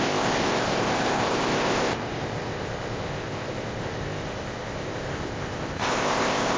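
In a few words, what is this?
river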